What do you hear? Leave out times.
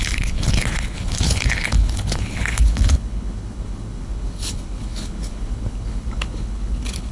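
Dry, hardened bar soap crackling and snapping as it is crushed in the hand.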